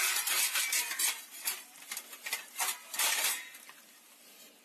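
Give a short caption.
Silicone spatula stirring and scraping a thick, sticky sweet-vermicelli mixture in a pan, in several short spells.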